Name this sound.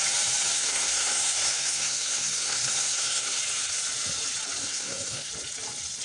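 frying oil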